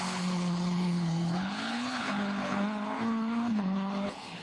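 Rally car's four-cylinder engine running at high revs, its note held steady, then climbing about two seconds in. It steps down twice near the end and falls away, leaving a quieter sound.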